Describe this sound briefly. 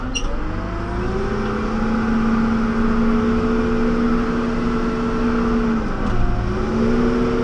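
2006 John Deere 310SG backhoe's four-cylinder diesel engine running under way, heard from inside the cab.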